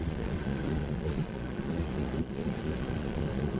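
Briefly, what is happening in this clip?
Freight cars of a long mixed manifest train rolling past close by: a loud, steady rumble of steel wheels on rail.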